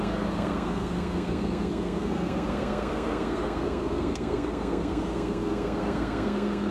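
Ford F-150 pickup engine idling steadily, with a single click about four and a half seconds in.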